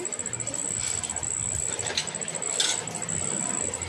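A steady, pulsing high insect trill, with a few light metallic clicks of hand tools being handled a little after two seconds in.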